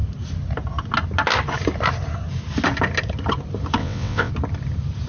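Small plastic clicks and knocks as Playmobil figures are handled and pushed into a plastic toy bunk bed, irregular, with the loudest knock about one and a half seconds in.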